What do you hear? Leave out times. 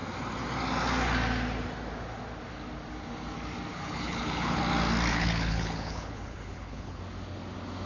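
World War II-era military jeeps and trucks driving past one after another. Each engine swells and fades as it goes by, about four passes in all.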